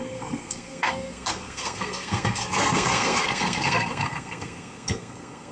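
Broken rock and earth pouring from an excavator bucket into a steel dump-truck bed: a dense clattering rush about two and a half seconds in, lasting a second or so, with a few sharp knocks of stones before and after. A faint steady engine hum runs underneath.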